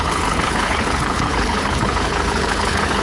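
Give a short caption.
Isuzu Hi-Lander's 2.5-litre four-cylinder diesel engine idling steadily, with a few short clicks and knocks.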